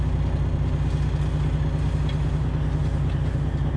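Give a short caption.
Semi truck's Detroit Diesel 12.7-litre Series 60 engine idling steadily with a low, even drone while the truck is manoeuvred at a loading dock.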